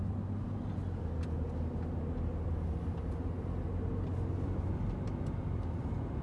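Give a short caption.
Steady road and engine noise inside the cabin of a moving BMW: a low, even hum with tyre rumble underneath, and a few faint clicks.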